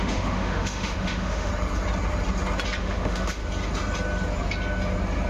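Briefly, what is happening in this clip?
A large engine running steadily with a constant low drone.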